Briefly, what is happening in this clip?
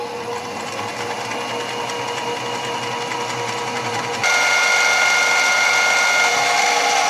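Mini milling machine spindle running with a steady whine and several high tones as its cutters work into a metal bar.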